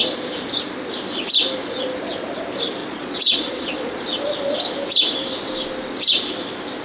Shaikh Hamad Causeway, Manama, Bahreïn - Novotel Al Dana Resort - Barhain
Novotel Al Dana Resort - Barhain
Ambiance du matin du balcon de ma chambre d'hôtel